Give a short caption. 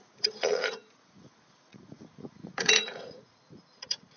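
Metal clinks and rattles as the steel depth-stop bar of an electric tiller is handled, slid into its rear bracket and pinned with a hairpin clip.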